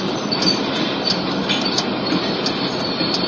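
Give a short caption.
Freight train of covered hopper cars rolling past.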